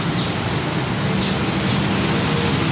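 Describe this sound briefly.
Steady hum of road traffic with scattered short high bird chirps.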